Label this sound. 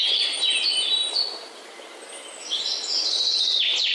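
bird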